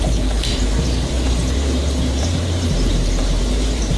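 Steady rush of running water from a reef aquarium system's tanks and sumps, over a low hum. A single sharp click comes about half a second in.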